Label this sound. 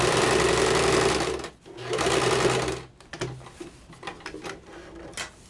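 sewing machine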